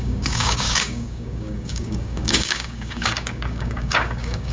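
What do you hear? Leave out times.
Scattered sharp clicks and brief rustling noises over a steady low hum.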